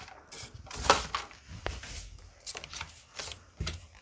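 Playing cards being dealt one at a time from a deck onto a cloth-covered table: a run of short, irregular flicks and soft taps.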